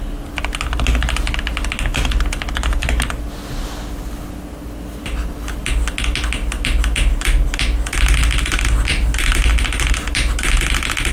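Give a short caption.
Fast, continuous typing on a Fantech MAXFIT61 mechanical keyboard with Outemu red switches and stock keycaps: dense key clicks and bottom-outs, first on the unmodified board.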